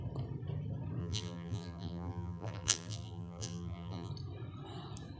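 Close-up wet chewing and lip-smacking of a mouthful of grilled fish and rice, with scattered sharp mouth clicks over a low steady hum; one click about two and a half seconds in is the loudest.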